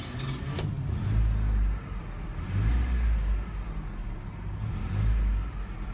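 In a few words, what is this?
car engine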